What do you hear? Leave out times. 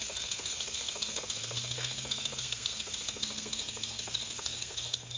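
PM Research model steam engine running on live steam.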